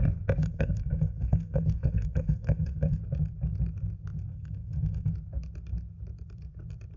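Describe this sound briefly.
A long rapid series of buried explosive charges detonating.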